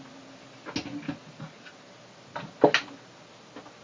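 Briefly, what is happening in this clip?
Light, scattered clicks and knocks of kitchen items being handled at a counter, about a dozen in all at no steady rhythm.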